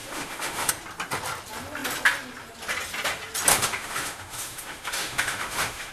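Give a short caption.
Stiga rod hockey game in fast play: an irregular clatter of sharp clicks and knocks as the control rods are pushed, pulled and spun and the plastic players strike the puck.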